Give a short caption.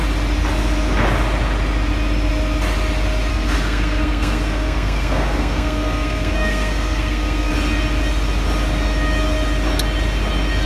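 Loud, steady hum of running workshop machinery, with a few short metallic clicks from pliers twisting wire onto a hose fitting.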